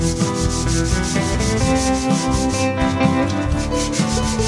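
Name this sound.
guitar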